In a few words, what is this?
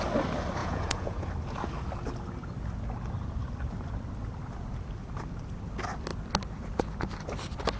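dog splash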